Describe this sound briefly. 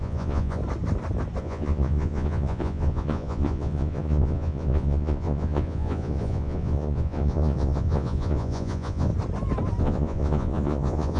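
Steam-hauled heritage passenger train running, heard from an open carriage window: a steady rumble with the wheels clicking over rail joints.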